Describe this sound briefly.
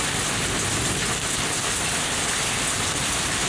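Steady heavy rain falling and running off a house, with drops ticking on nearby surfaces.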